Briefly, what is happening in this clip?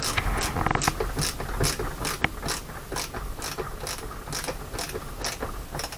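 Hand screwdriver ratcheting while driving the screws that hold a caster wheel onto a plastic shop-vac base.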